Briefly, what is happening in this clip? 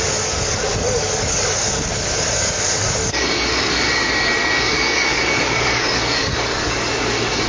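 Boeing 757-200 jet engines whining as the airliner taxis and lines up.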